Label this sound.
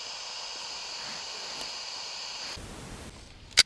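hiss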